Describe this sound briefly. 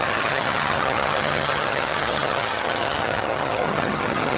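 Light turbine helicopter's rotor and engine running steadily as it sets down and sits on the ground, with a thin high whine over the noise.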